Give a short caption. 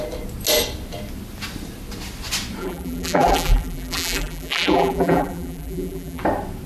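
Scattered metal clinks, knocks and short scrapes as parts of a 1950 LeBlond Regal lathe's carriage and cross slide are handled and worked loose by hand.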